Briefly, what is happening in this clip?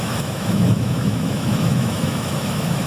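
Heavy rain pouring down and floodwater rushing along a flooded street, heard as a steady hiss.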